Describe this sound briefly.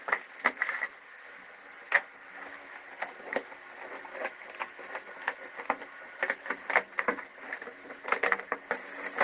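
Irregular knocks, taps and scrapes of hands working over a rotted plywood golf-cart seat board.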